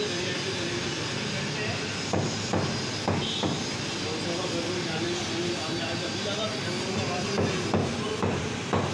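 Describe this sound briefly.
Butcher's cleaver chopping mutton on a wooden tree-trunk block.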